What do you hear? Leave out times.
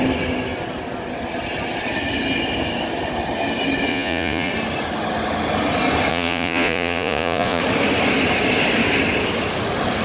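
Passenger coaches of an InterCity train hauled by an EP09 electric locomotive rolling along the track, wheels rumbling and clattering, with a high, thin steady squeal from the wheels.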